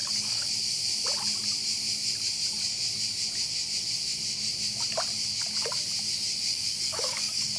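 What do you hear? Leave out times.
Steady, high-pitched insect chorus with a fast pulsing, and scattered short chirps beneath it.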